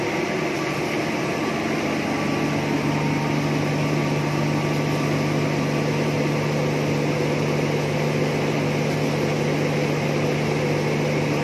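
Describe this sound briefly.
Single-stage rice mill running steadily under electric-motor drive: a continuous machine hum with a dense rushing noise from the huller, belts and fans.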